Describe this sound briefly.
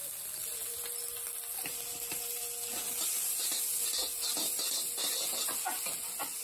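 Egg, capsicum and cabbage sizzling in an iron kadai, with a steel ladle scraping and tossing them.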